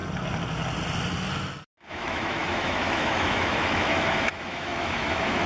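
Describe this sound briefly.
Fire trucks' mechanical sirens: one winds down.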